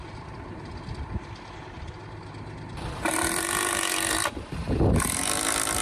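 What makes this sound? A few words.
crane truck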